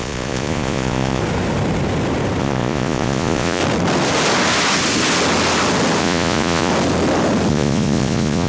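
Wind rushing through the open door of a small jump plane in flight, mixed with the aircraft's engine drone. The rush grows louder and fuller about three and a half seconds in.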